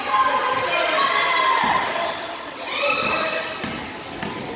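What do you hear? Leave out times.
Basketball game in a large gym: a ball bouncing on the hardwood court, with indistinct players' and spectators' voices throughout.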